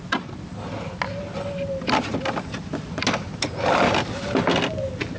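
Plastic engine undertray being unclipped and pulled down from under a Nissan 350Z's front bumper. Several sharp clicks as the fasteners let go, and a rustling plastic scrape about three and a half seconds in as the tray comes away.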